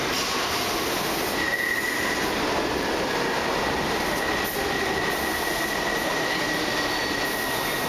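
Steady rumble and rail noise of New York subway trains in an underground station, with a thin, high, steady squeal-like tone from about one and a half seconds in.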